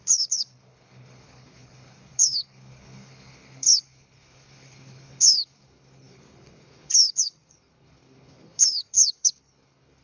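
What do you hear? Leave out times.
Male buxtoni white-eye (pleci buxtoni) giving its call.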